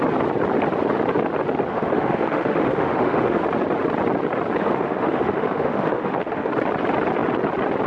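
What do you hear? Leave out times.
Arno Silence Force VF40 40 cm fan running on its medium speed: a steady, even rush of air, with its airflow blowing onto the microphone.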